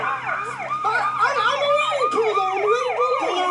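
Police car siren sounding in quick, repeated up-and-down sweeps.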